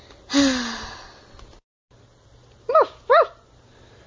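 A breathy vocal sound falling in pitch about half a second in, then two quick, high yapping barks near the end, like a small dog.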